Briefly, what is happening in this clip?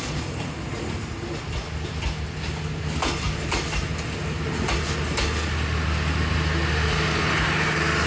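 Passenger train rolling past.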